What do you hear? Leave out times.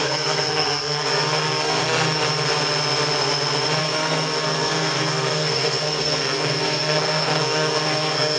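Octocopter's eight electric motors and propellers humming steadily at close range, with a high whine over the hum and the pitch shifting slightly now and then.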